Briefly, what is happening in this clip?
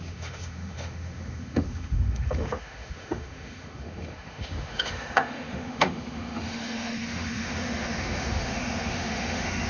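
Chevrolet Silverado 1500 pickup engine idling steadily.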